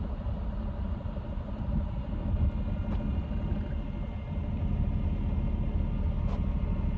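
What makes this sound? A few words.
fire truck engine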